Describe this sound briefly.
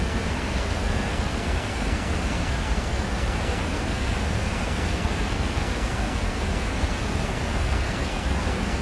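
Waterfall, a steady rushing of falling water with a deep, even noise that never changes.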